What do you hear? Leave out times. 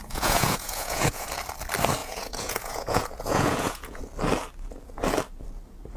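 Close-miked bites and chewing of a block of refrozen powdery ice coated in matcha powder: a dense run of sharp, irregular crunches and crackles as the ice breaks between the teeth.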